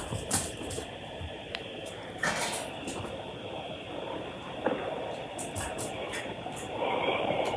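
A voicemail playing through an iPhone's speaker: faint, muffled telephone-line noise with a few soft clicks and no clear words, a little louder near the end. It is the sound of an apparently accidental call, which the listener takes for a butt dial.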